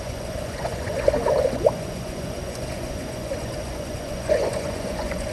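Hooked fish splashing at the water's surface as it is reeled in to the bank: a cluster of short splashes a little over a second in and another near the middle, over a faint steady hum.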